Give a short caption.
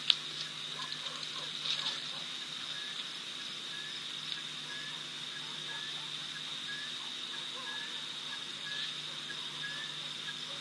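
Night insect chorus: a steady high-pitched trill.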